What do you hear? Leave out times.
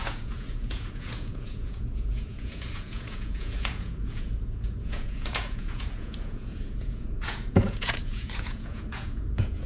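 Paper and small packaging rustling and crinkling as they are handled and sorted, with scattered light clicks and taps over a steady low hum.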